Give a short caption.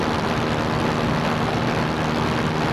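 CGS Hawk ultralight's engine and propeller running at a steady speed, an even drone with a constant rushing noise over it.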